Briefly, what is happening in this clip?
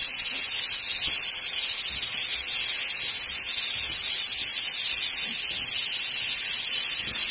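Garlic sizzling in hot oil in a wok, a steady frying hiss that starts suddenly.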